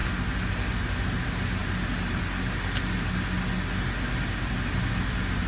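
Steady low background hum, unchanging throughout, with a single faint click about halfway through.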